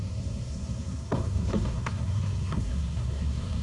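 A metal baking sheet of pizza being taken from the oven and handled: four light clicks and knocks, the loudest about a second in, over a steady low hum.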